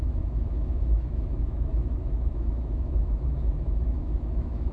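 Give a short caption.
Low rumble of a jet airliner's engines as it rolls away down the runway, fading slowly.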